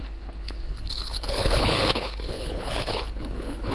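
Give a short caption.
Soft, fluffy frost ice being bitten and chewed: dense, rapid crunching and crackling.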